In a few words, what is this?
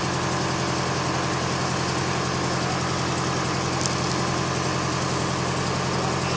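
tow tractor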